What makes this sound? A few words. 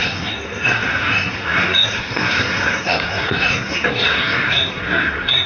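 animal call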